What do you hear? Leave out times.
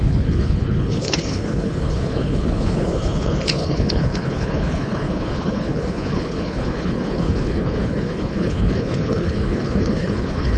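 Steady low rumble of wind on the microphone over open water.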